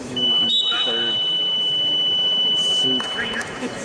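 Scoreboard buzzer sounding one long, steady, high-pitched tone for about three and a half seconds, starting about half a second in: the signal that the wrestling period has ended.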